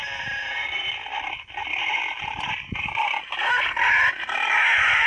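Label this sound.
wild boar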